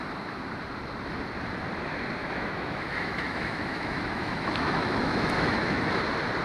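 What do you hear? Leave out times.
Ocean surf breaking on a sandy beach.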